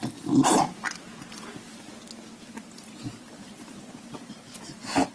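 Three-week-old Staffordshire bull terrier puppies stirring on a blanket: faint mouthing and rustling sounds, with a brief louder noise about half a second in and a smaller one near the end.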